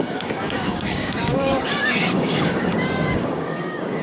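Sideline sound of a soccer match: high-pitched voices shouting and calling out across the field, with a single thump just after the start.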